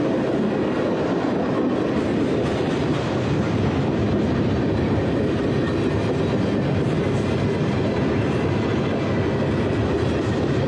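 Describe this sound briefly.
A slow freight train's tank cars rolling by close up: a steady loud rumble of wheels with rail clatter.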